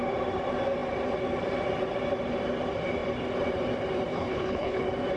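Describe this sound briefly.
Wagonmash series 81 metro train (81-572.2/81-573.2 cars), heard from inside the car while running at speed through the tunnel. A steady rumble of wheels and running gear carries a whine of several steady tones from the traction motors and gearing.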